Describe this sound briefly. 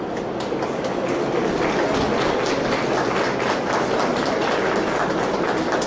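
Audience applauding.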